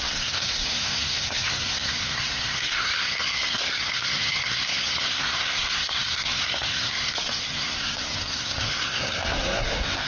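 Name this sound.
frying food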